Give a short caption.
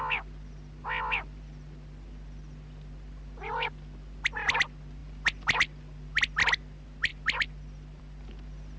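Quail (batair) calls from a decoy recording used to lure quail. Very short, sharp notes alternate with longer notes in irregular bunches, over a steady low hum.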